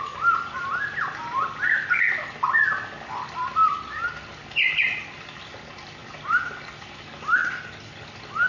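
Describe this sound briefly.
Caged white-rumped shama (murai batu) singing ngeriwik.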